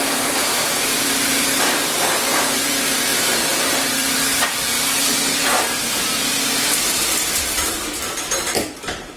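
High-velocity force dryer blasting a steady hiss of air into a poodle's coat, with a low motor hum. It is switched off about eight and a half seconds in, after a few knocks, and its motor winds down with a faint falling whine.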